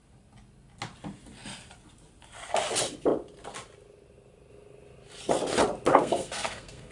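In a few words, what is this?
paper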